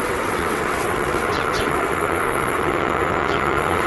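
Freight train approaching on an electrified line, heard from a distance as a steady low rumble that grows slightly louder toward the end, with a few short high chirps over it.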